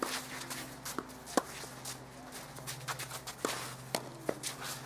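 Doubles tennis rally: a ball struck by racquets and bouncing on the court, heard as several sharp pops a second or so apart, the last one about four seconds in as a player lunges for a shot. Shoe scuffs and footsteps run between the hits, over a steady low hum.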